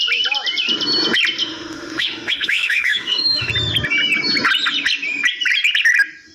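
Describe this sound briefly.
Several songbirds singing at once.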